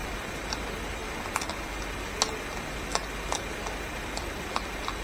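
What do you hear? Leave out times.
Hedgehog crunching dry pet-food kibble: a dozen or so sharp, irregular crunching clicks over a steady hiss.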